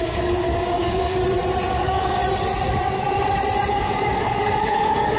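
Orange-banded Chuo Line electric commuter train moving along the far track, its traction motors whining and rising steadily in pitch as it picks up speed, over the rumble of wheels on rail.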